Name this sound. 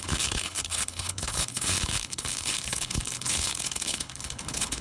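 welder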